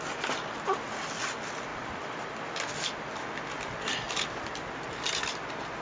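A Hot Wheels blister pack being torn open by hand: the plastic bubble and cardboard backing card crinkle and crackle in a string of short, irregular snaps as the toy car is worked out.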